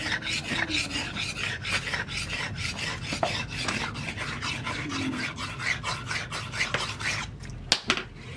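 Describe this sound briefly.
Angle grinder with a sanding disc grinding the flat of a steel cleaver blade: a steady high whine over a gritty hiss.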